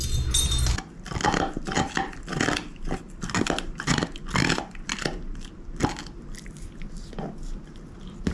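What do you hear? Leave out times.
Shepherd-mix dog gnawing on a large bone: teeth scraping and crunching against the bone in clusters of sharp clicks, with quieter pauses between bouts.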